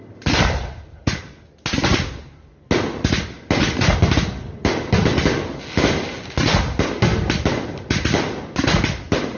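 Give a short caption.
Aerial fireworks display: a rapid, nearly continuous barrage of bangs from shells bursting.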